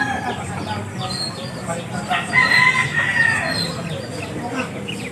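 A rooster crowing twice: the first crow at the very start, a second about two seconds in.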